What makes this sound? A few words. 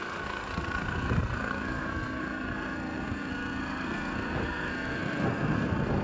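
aircraft engine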